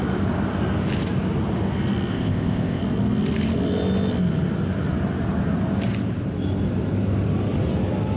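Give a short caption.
Steady low rumble of a running engine, unbroken throughout.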